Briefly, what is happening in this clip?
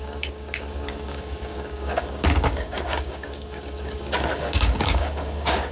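Water running from a toy kitchen sink's faucet while small plastic toy dishes are rinsed, with frequent light clacks and knocks of plastic on plastic.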